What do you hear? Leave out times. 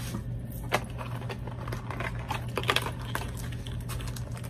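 Hands handling a cardboard toy box and its plastic packaging: scattered clicks, taps and crinkling.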